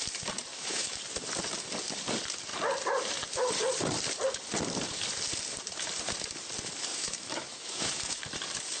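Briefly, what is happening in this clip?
Dry reeds rustling and crackling as someone pushes through a reed bed.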